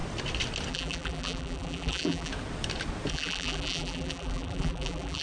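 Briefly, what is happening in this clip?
Clear plastic bags of scanner cables crinkling and rustling as they are handled in a hard plastic carrying case, in short scattered bursts.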